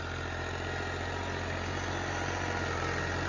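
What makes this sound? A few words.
tractor engine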